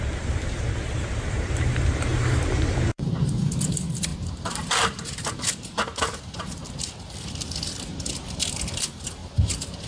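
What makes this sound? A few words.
wind and handling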